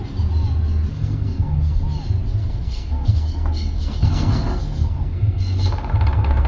Taganga, casa de Carburo 10am
pájaros y pikos en un lunes muy tranquilo, desde la puerta del hogar
Magdalena, Colombia